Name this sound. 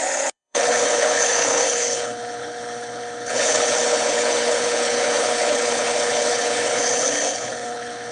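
milling machine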